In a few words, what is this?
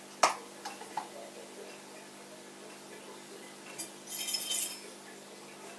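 spoon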